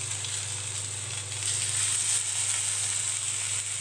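Egg-soaked bread slices sizzling as they fry in oil on a flat griddle (tawa), a steady hiss that grows a little louder about two seconds in as another soaked slice is laid in the pan.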